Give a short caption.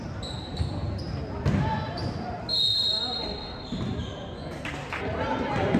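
A basketball bouncing on a hardwood gym floor during play, under indistinct chatter from spectators and players that echoes through the large hall.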